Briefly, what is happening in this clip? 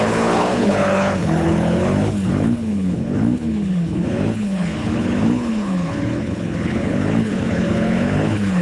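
BMW 320i E21 hillclimb car's M12/7 four-cylinder racing engine running at a steady fast idle.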